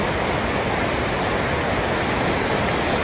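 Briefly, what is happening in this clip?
Waterfall of a snow-banked stream: water tumbling over rocks in churning whitewater, a steady, full rush of noise.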